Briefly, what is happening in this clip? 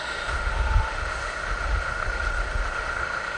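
Radio-controlled scale Kobelco excavator at work, its motor giving a steady whine as the boom and bucket move.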